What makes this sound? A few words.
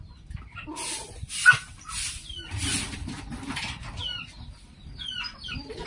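rooster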